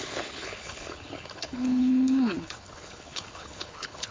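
Fried chicken being bitten and chewed, heard as small scattered clicks and crackles. About one and a half seconds in, a louder held vocal sound lasts just under a second and falls in pitch at its end.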